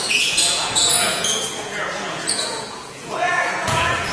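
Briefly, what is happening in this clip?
Indoor basketball game sound in a large gymnasium: players' and spectators' voices mixed with a basketball bouncing on the hardwood court.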